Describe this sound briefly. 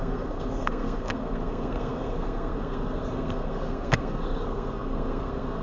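Mercedes-Benz Citaro G C2 articulated bus standing at idle: a steady hum with several even tones and a low rumble, broken now and then by short sharp clicks.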